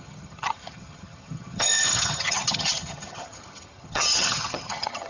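Two handgun shots about two and a half seconds apart, the first followed by a clear metallic ring of a hit steel target. A few small clicks come between and after them as the pistol is handled and reloaded.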